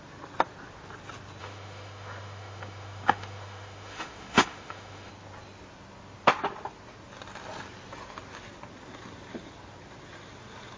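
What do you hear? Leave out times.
A few sharp, scattered clicks and knocks of hand tools and parts being handled on top of the engine.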